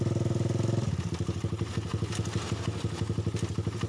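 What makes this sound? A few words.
motorcycle engine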